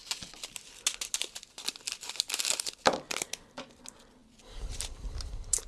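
Small clear plastic zip baggies crinkling and crackling as they are handled and pressed, in a string of short irregular crackles, the loudest about halfway through. A low muffled rumble of handling comes near the end.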